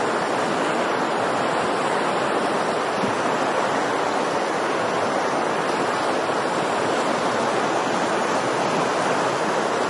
James Bay ambience - lake - distance of 50m from the shore
Inside a pine boreal forest - Quebec, Canada.
lake, exterior, canada, outside, background, pine, forest, outdoor